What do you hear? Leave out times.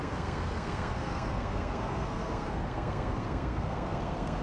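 Steady city street traffic noise, with cars passing on a busy road.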